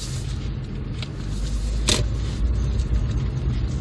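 Steady low rumble of engine and road noise inside the cabin of a moving 2005 Lexus IS250 SE, whose 2.5-litre V6 is running under way. One brief sharper sound comes about two seconds in.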